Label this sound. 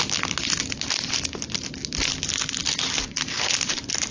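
foil wrapper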